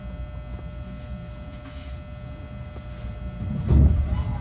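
Inside a JR West 221 series train's motor car: a low rumble with a steady electrical hum, and a single heavy thump about four seconds in.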